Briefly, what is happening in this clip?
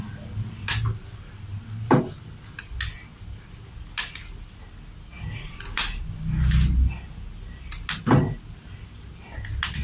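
Kitchen scissors snipping into soft bread dough.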